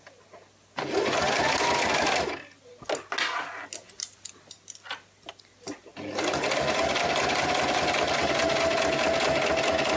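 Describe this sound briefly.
Small domestic electric sewing machine stitching a straight seam through two layers of poly-cotton fabric in bursts.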